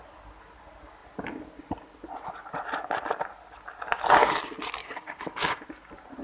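Handling noise from a black leather slip-on dress shoe being turned and flexed in the hands over its plastic-wrapped box: soft crinkling and rustling with small clicks and knocks. It starts about a second in, is loudest a little past halfway, and dies away near the end.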